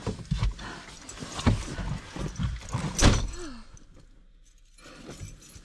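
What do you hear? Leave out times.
Keys jangling among irregular knocks and rustling as gear is handled in a truck cab.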